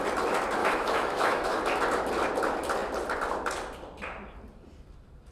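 Audience applauding, a dense patter of many hands clapping that fades away about four seconds in.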